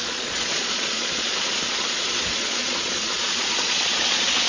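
Deer burgers frying in hot grease in a skillet: a steady sizzle.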